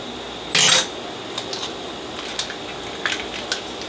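Handling sounds from cleaning a whole porgy at a stainless-steel sink: a sharp click at the start, a short, loud, rough noise about a second in, then a few faint clicks as the opened fish is worked by hand.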